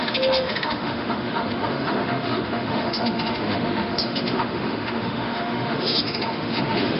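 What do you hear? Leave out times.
Hummingbirds at feeders.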